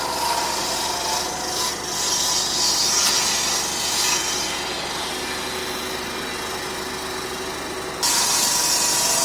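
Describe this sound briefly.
Circular saw bench ripping a long softwood timber lengthwise, the blade running continuously through the wood. Its pitch and level shift abruptly several times.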